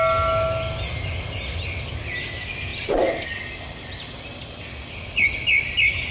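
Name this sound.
insects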